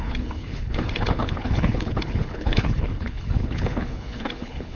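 YT Decoy e-mountain bike descending a dirt trail: a steady rumble of tyres rolling on dirt and wind buffeting the microphone, broken by many quick knocks and rattles as the bike runs over bumps.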